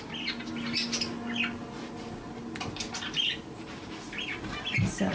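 Pet birds, cockatiels among them, chirping in short, scattered high calls. Near the end a low knock is followed by a brief low hum of a person's voice.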